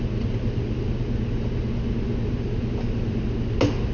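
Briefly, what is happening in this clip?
Light metal clicks as a cotter pin tool levers a radio's sheet-metal mounting tabs over.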